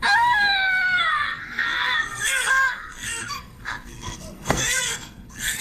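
Newborn baby crying: a long wail falling in pitch, then a run of short wavering cries and another loud cry near the end.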